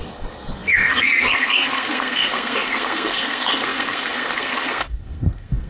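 Birds chirping in short quick calls over a steady hiss of outdoor background noise. The sound cuts off abruptly about four and a half seconds in.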